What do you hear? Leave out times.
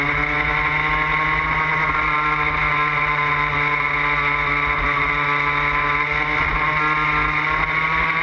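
Puch Maxi moped's small single-cylinder two-stroke engine running under way.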